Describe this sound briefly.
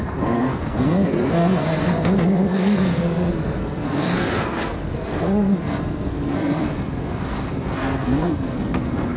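Suzuki RM 125 two-stroke motocross bike engine, heard from the rider's helmet, running hard on a dirt track. Its pitch climbs and drops several times as the bike accelerates and shifts gear.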